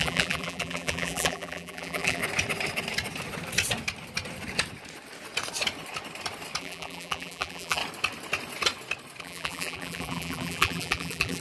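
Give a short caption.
Old flywheel stationary gas engines running, a low chugging drone with many sharp irregular pops from their firing strokes.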